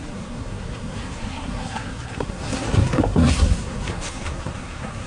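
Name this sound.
fish splashing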